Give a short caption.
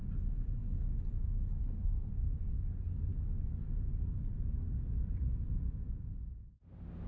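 Truck driving, with steady engine and road noise.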